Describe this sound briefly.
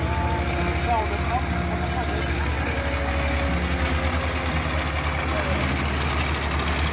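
Small tractor engines running steadily as they pull ploughs through the soil, with the chatter of a crowd of voices throughout.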